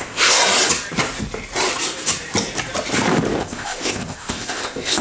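Cardboard case being opened by hand, its flaps folded back and the card boxes inside handled. A long scrape of rubbing cardboard comes about half a second in, then a run of shorter scrapes and light knocks.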